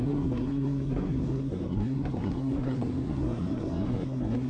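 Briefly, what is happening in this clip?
Suzuki Hayabusa's inline-four engine running steadily at highway cruising speed, heard from the rider's seat with wind rushing over the microphone.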